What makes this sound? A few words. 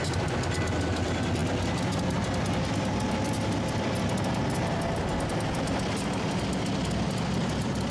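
diesel locomotive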